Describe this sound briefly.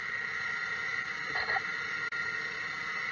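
CNC lathe turning an aluminium cylinder-liner blank, cutting with a steady, high-pitched whine made up of several tones.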